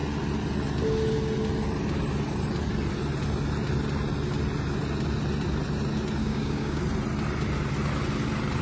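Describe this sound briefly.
Helicopter running on the ground with its rotor turning: a steady, loud engine hum with a fast low beating of the blades.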